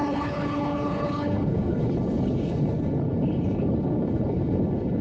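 A train horn holds one steady note and stops about one and a half seconds in, over the steady running noise of an electric multiple unit (EMU) local train heard from on board.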